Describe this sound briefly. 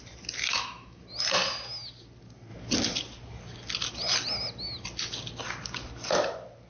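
Knife lifting a fillet off a flatfish's bones: scattered soft scraping and light clicks as the blade runs along the rib bones.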